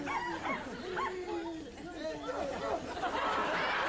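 Excited voices with short, rising calls and laughter. About three seconds in, a loud burst of audience applause and laughter begins.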